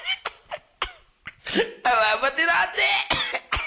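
A man's voice: a few short breathy bursts in the first second or so, then a stretch of halting speech.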